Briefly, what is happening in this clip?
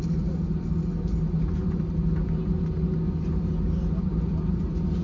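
Cabin noise inside an Airbus A320 taxiing after landing: a steady low rumble and hum from the engines at taxi power and the aircraft rolling along the taxiway.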